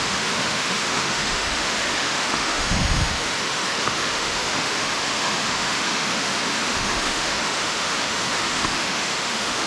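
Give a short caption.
Waterfall rushing: a steady, even hiss of falling water.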